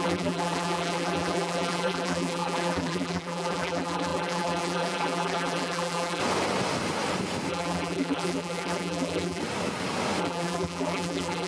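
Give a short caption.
Wind buffeting the microphone at the open cab window of a hybrid-converted V 100 shunting locomotive, over the locomotive's steady hum.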